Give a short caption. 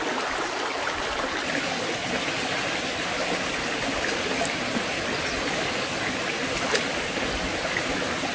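Stream water flowing steadily.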